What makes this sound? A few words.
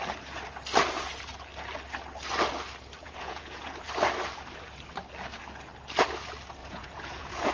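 bucket bailing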